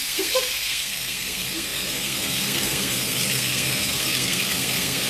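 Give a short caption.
Meat patties sizzling in hot oil in a frying pan, a steady, even hiss, with a faint low hum underneath.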